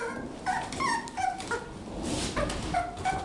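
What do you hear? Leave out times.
Six-week-old bulldog puppies whimpering.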